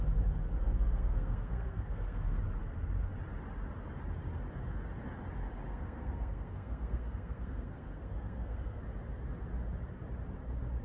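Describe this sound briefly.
City road traffic.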